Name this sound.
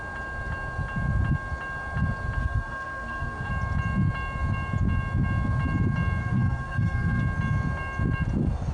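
crossing bell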